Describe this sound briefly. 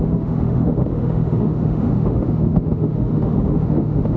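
Motorcycle engine running at a steady cruising speed, its low hum mixed with wind buffeting the camera microphone.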